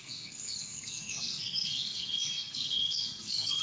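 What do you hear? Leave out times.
Many birds singing at once: a dense chorus of overlapping short chirps, whistles and trills, over a faint low background hum.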